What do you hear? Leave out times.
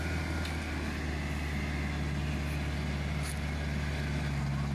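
Tractor engine running steadily while powering a Hasatsan H 4000 tree shaker clamped to a walnut trunk.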